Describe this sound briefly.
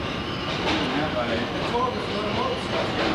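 Kawasaki R110A subway car running between stations, heard from inside the car: a steady rumble of wheels on rail with repeated clicks over the rail joints.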